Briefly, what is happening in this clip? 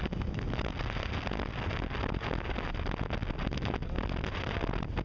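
Wind buffeting the microphone on a moving ferry's open deck: a loud, gusty rushing with heavy low rumble.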